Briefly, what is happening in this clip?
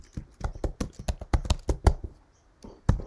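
Typing on a computer keyboard: bursts of quick key clicks separated by short pauses.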